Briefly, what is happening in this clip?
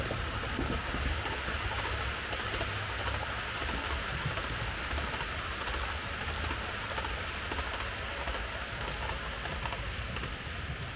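H0-scale model trains running on the layout: a steady motor hum and wheels rumbling on the track.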